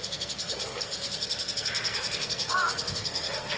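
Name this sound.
crow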